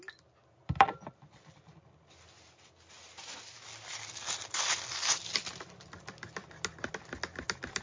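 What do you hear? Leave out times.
Liquid pouring into a plastic cup.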